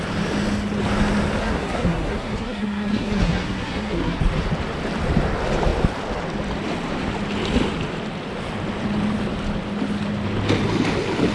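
Small bay waves lapping and splashing against a rock jetty, with wind buffeting the microphone. A faint low hum comes and goes underneath.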